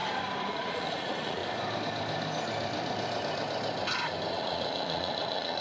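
A 1:14 radio-controlled semi truck's sound module playing a diesel engine note as the truck drives slowly, a steady low hum over the noise of a busy hall. A short hiss at the start and another about four seconds in.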